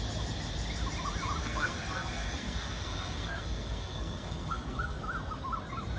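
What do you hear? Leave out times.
Birds chirping in many short, scattered calls over a steady high hiss and a low steady rumble.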